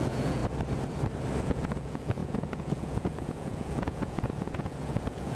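Outboard motor of a Ranger bass boat running steadily at speed, with wind buffeting the microphone and irregular knocks.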